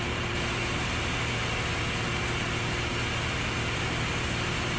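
Piper Arrow's piston engine and propeller droning steadily in flight, heard inside the cockpit.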